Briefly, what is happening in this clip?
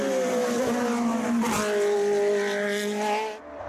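Hill climb race car engines at full throttle, several cars in turn: the revs climb, drop sharply at each gear change and climb again, with a couple of brief lifts off the throttle.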